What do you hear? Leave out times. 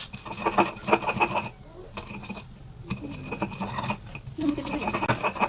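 Stone pestle grinding and knocking in a flat volcanic-stone mortar (ulekan and cobek), crushing chilies into a spice paste: a quick run of irregular scraping clicks.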